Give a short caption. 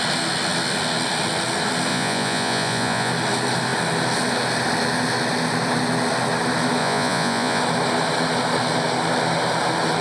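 ATR 72-600's Pratt & Whitney PW127-series turboprop engines running at low power as the airliner taxis past close by: a steady propeller drone with a high-pitched turbine whine over it.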